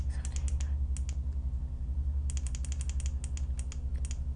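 Irregular run of sharp clicks, a few per second with a lull of about a second midway, from the adjustable hanger of a grow light as the light is lowered. A steady low hum runs underneath.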